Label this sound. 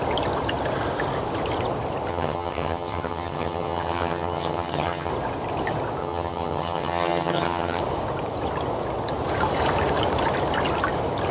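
river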